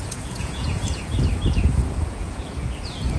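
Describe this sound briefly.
Outdoor ambience.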